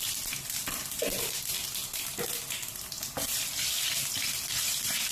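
Cumin seeds and whole spices sizzling and crackling in hot mustard oil in a kadai, stirred with a wooden spatula: the tempering stage of a curry before onions are added.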